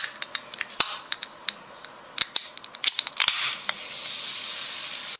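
Aluminium soda can's pull tab clicking again and again, sharp irregular clicks as fingers flick and pry at it, then a hiss about three and a half seconds in as the can's seal breaks and the cola fizzes.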